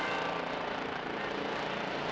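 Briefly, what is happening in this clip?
Twin-turbine Eurocopter EC135 police helicopter flying low past.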